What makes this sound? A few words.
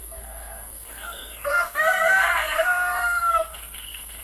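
rooster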